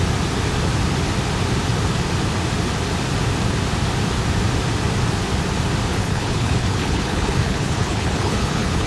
Inselstraße, Hameln, Germany - City Waterfall in Hameln
A Waterfall in the Center of Hameln City.
Landkreis Hameln-Pyrmont, Niedersachsen, Deutschland, 28 April 2021, ~15:00